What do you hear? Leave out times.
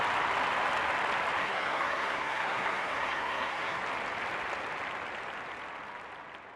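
A crowd applauding.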